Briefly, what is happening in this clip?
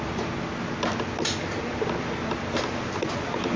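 Scattered light clicks and taps from a full-metal airsoft pistol being handled and turned over in the hand.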